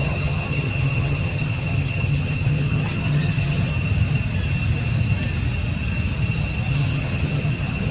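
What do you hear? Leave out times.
Steady outdoor background: a continuous low rumble with a thin, steady high-pitched whine held over it. No distinct calls or knocks stand out.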